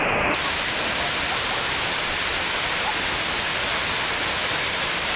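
A waterfall cascading down several rock tiers into a pool: a steady rushing hiss, turning brighter just under half a second in.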